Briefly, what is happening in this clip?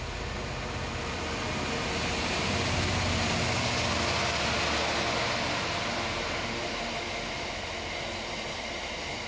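Container freight train passing.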